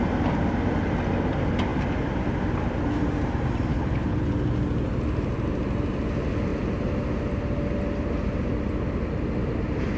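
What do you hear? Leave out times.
Diesel engines of heavy construction machinery running steadily.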